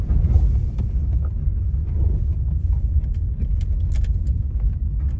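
A vehicle driving along a dirt road, heard from inside the cab: a steady low rumble of engine and road, with scattered small clicks and rattles.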